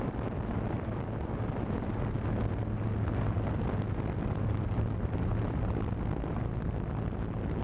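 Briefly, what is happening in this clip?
A multirotor drone's electric motors and propellers running steadily in flight, a continuous hum with a slightly shifting pitch, heard through the on-board camera's microphone with wind noise over it.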